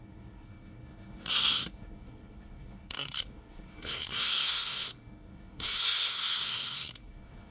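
Ryobi Ultra Power 800 spinning reel's drag buzzing in four bursts, the longer ones about a second, as a hooked fish pulls line off against it.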